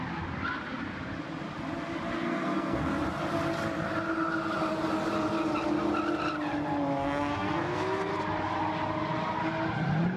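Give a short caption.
Drift cars sliding through a course with their tyres spinning and squealing, engines revving up and falling back again and again as they hold the slides.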